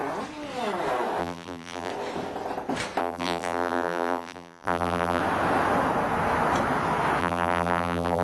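A trumpet blown loudly in wavering, sliding, buzzy notes, which cuts off suddenly about four and a half seconds in. A steady outdoor noise follows.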